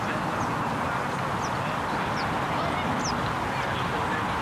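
Steady outdoor background hiss with faint, high bird chirps about once a second.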